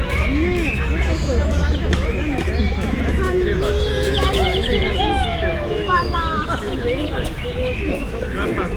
Maribor, Mestni park - playground
whitsunday ambience in Mestni park
(tech: SD702, AT BP4025)